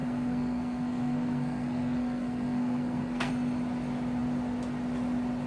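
A steady low hum, one unchanging tone, with a single faint click about three seconds in.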